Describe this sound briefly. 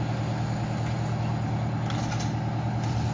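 Fire truck's engine running steadily, a loud, even low hum, with a few faint clicks over it.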